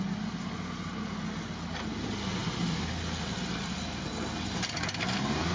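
Off-road UAZ's engine running steadily in low gear, then revving up with a rising pitch near the end as it pushes through deep mud. A brief clatter of clicks comes about four and a half seconds in.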